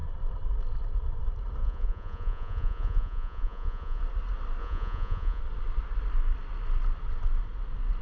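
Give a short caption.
Wind rushing over a chest-mounted action camera's microphone, with road and tyre noise from a moving electric scooter.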